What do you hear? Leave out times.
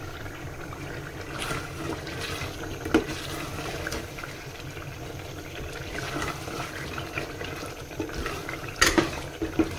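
Kitchen tap water running steadily into a sink, with occasional sharp knocks and clatters.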